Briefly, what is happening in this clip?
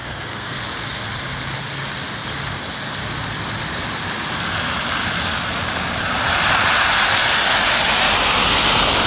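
An SUV driving past on a wet, slushy road, its tyres hissing through the slush.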